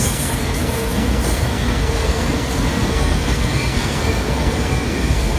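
Loaded autorack cars of a fast Norfolk Southern freight train rolling past: a steady, loud noise of steel wheels on the rails, heaviest in the low rumble, with a faint steady whine above it.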